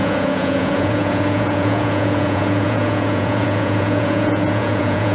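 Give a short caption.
A Kobelco SK250LC excavator's Mitsubishi 6D34 six-cylinder turbo diesel runs at a steady speed.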